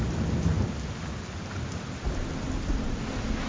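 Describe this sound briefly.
Thunder rolling over steady rain.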